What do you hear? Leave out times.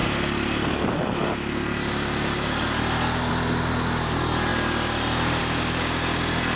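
ATV's single-cylinder four-stroke engine running steadily while riding along a sandy trail, with a constant rush of wind and tyre noise.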